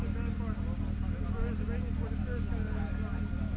Glenshire, York, UK - Motorcycle Wheelie World Championship 2018 ...
Motorcycle Wheelie World Championship 2018 ... Elvington ... pit lane prior to the riders briefing ... lavalier mics clipped to baseball cap ...